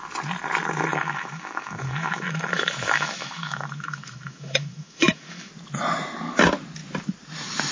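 Hot tea pouring from a small metal camping kettle into a metal mug, then two sharp metallic knocks about a second and a half apart as the kettle is set back down on the camping gas stove's pot supports.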